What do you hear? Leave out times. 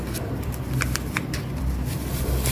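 Hands handling a ball of crochet thread and its label.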